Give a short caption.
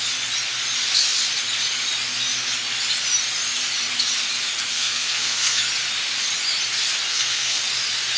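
Continuous chatter of a large migrating flock of birds passing over the treetops: many calls blending into a steady hiss-like wash, with sharper single calls standing out now and then.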